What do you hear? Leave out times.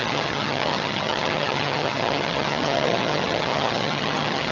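Steady, even rushing noise with no distinct strikes or voices, like heavy rain or a strong air rush.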